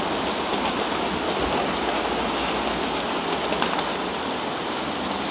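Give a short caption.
Strong gusty wind blowing over a phone's microphone: a steady rushing noise.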